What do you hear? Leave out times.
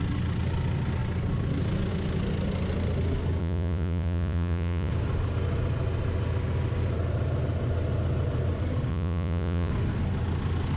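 John Deere 6125R tractor's diesel engine running steadily at an even speed.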